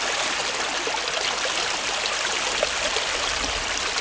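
Steady rushing of water flowing along a small muddy irrigation ditch.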